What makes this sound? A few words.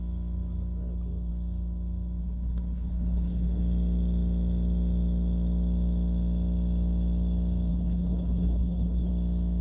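refrigerator compressor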